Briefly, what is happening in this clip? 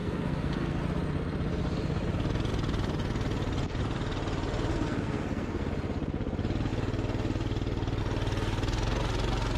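Pit bike's small engine running under throttle, rising and easing off several times.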